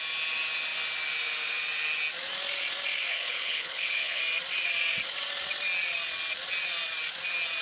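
Electric angle grinder with a thin cut-off disc cutting through a flat steel bar, throwing sparks. The motor's high whine stays steady, with brief dips and slight pitch drops as the disc bites into the metal under load.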